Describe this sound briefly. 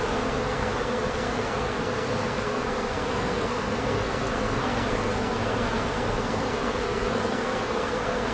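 Steady hum of a calm honey bee colony in an open hive.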